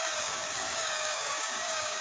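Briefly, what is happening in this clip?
Circular saw with a carbide-tipped blade cutting through sheet aluminum diamond plate, running steadily under load without a break. The sound is loud and harsh, with most of it high-pitched.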